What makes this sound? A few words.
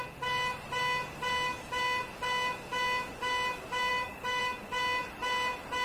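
car alarm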